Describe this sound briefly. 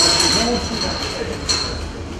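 Draw balls clinking against a glass draw bowl as a hand rummages among them and pulls one out.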